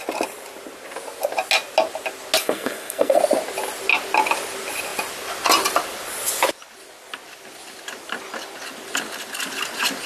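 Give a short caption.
Metal paint tin being handled and its lid pried off: a run of sharp metallic clicks and knocks.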